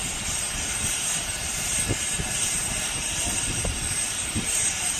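Truck-mounted knuckle-boom crane's engine running steadily to drive the hydraulics, with a few low thumps, the strongest about two seconds in.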